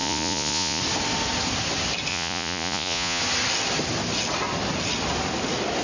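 Steady factory-floor ambience in a tank assembly hall: an even machinery hum and hiss with a few faint tones, and a few light clicks in the middle.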